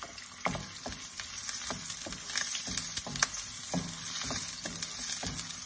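Chopped onion and garlic sizzling in oil in a nonstick wok over low heat, with a wooden spoon scraping and knocking against the pan as it stirs them.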